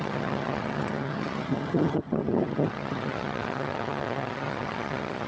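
Wind buffeting the camera microphone as a steady rushing noise, with a short cluster of louder thumps about one and a half to two and a half seconds in.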